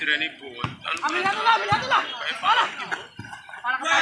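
Several people talking and calling out in the open, voices running on through, with two short dull thuds about one and two seconds in.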